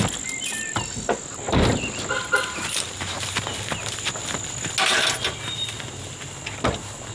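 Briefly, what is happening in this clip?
Scattered knocks and thunks of someone rummaging in a pickup truck's open cab, a few sharp ones standing out, with footsteps on grass. A steady high insect drone runs underneath.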